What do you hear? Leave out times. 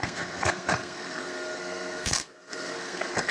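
Handheld angle grinder with a cut-off disc cutting steel in two long loud spells. Between them the tool hums steadily, with sharp metal clicks and knocks.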